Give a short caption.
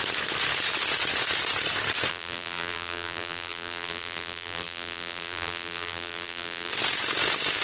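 A 3-million-volt Tesla coil throwing electric arcs: a loud, continuous rapid crackle of electrical discharge.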